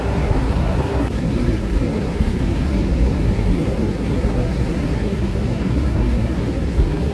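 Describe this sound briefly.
Steady rushing noise of flowing water.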